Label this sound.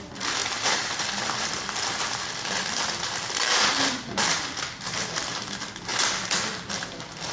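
plastic bag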